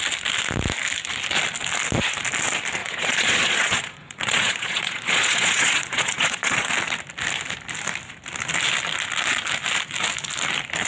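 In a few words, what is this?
plastic bag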